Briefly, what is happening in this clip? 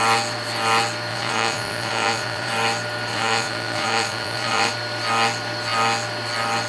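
Stepper-motor-driven rose engine lathe running, its belt-driven cutter cutting ash.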